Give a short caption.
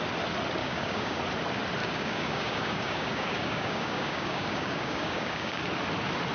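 Steady, even rushing of a flooded mountain river, with no pauses or distinct events.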